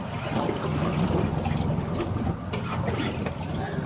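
Water lapping and trickling against the hull of a small boat, steady and moderate.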